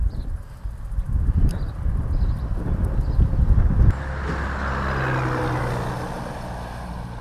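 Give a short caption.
Road vehicle noise.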